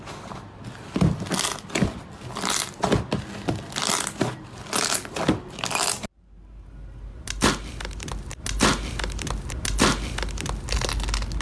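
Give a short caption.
Hands stretching, squeezing and poking slime in a run of short clips.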